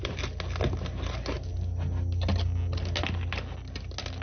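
Shattered mirror glass being pried out of a Jeep ZJ side-view mirror housing with a screwdriver, shards clinking and dropping into a cardboard box in many irregular sharp ticks, over a steady low hum.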